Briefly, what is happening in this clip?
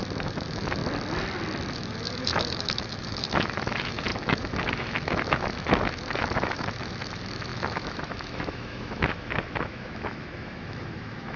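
Motorcycle engine running while riding, with heavy wind buffeting on the microphone.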